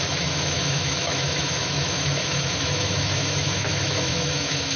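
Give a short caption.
Beef ribs and chopped garlic sizzling steadily in a stainless steel wok.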